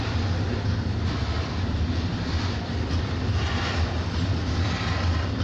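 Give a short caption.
Freight train of covered hopper wagons rolling past close by: a steady, loud, low rumble, with wheel clatter over the rail joints now and then.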